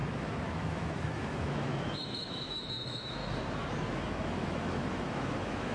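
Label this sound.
traffic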